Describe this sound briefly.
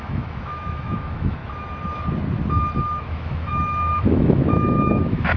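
A hi-rail truck's reversing alarm beeping steadily at a single pitch, over the truck's engine and gusts of wind buffeting the microphone.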